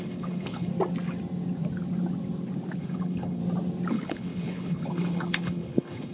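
Steady low hum of the whale-watching boat's engine heard through an underwater camera housing, with scattered small clicks and pops of water and bubbles against the housing. The hum drops away near the end as the camera comes out of the water.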